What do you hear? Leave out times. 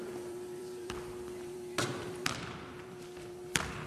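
Basketball bouncing and thudding on a hardwood gym floor: several irregularly spaced thuds, each echoing through the hall, over a steady hum.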